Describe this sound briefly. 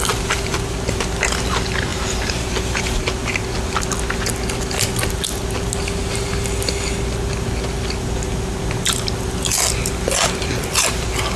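Close-up eating sounds of KFC fried chicken: irregular sharp crunches as the breaded skin is bitten and torn, with chewing in between.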